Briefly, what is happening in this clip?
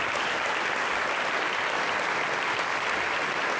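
Audience applauding steadily as the performers come on stage.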